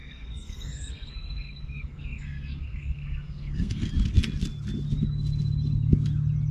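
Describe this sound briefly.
Songbirds chirping and singing in a continuous chorus over a low steady rumble.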